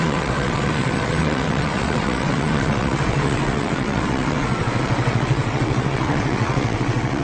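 Train running: a steady low drone with a fast, even pulsing in its second half.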